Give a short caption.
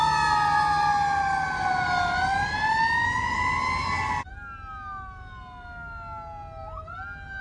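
Fire truck sirens wailing. A ladder truck's siren sweeps up and down loudly close by.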